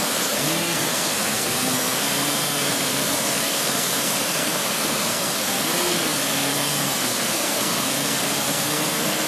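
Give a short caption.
Waterfall roaring: a loud, steady rush of falling water.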